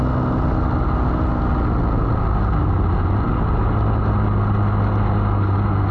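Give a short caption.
A 500 mini sprint racing car's engine running hard, heard loud from onboard the car. Its pitch slides down and back up several times as the throttle comes off and goes back on through the corners.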